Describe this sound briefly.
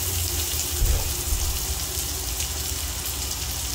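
Butter sauce with garlic and chopped onions sizzling gently in a stainless steel sauté pan, a faint, steady crackle.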